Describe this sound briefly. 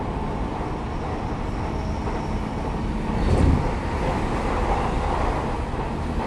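Hanshin 8000 series electric train running, heard from on board: a steady rumble of wheels and motors.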